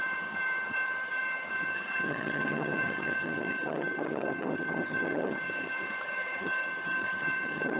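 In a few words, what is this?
train horn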